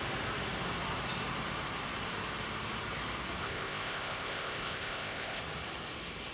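Steady outdoor background noise: a low rumble under a constant high hiss, with no distinct events.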